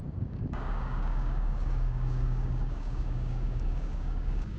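Wind buffeting the microphone, cut off abruptly less than a second in by the steady low rumble and hum of a motor vehicle's engine.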